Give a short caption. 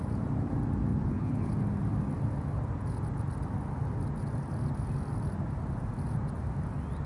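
A steady low rumble with a faint, insect-like buzz of a distant FPV racing quadcopter.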